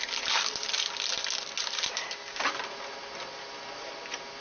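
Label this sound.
card wrapper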